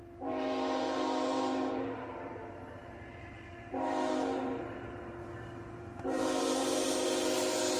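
Diesel locomotive's multi-note air horn blowing a long blast, a short one, then a long one still held at the end, as the train nears a grade crossing. It is the tail of the standard long-long-short-long crossing signal.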